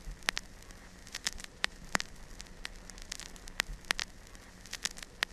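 Crackling surface noise: irregular sharp clicks and pops over a faint hiss and a low steady hum, like an old record or film soundtrack.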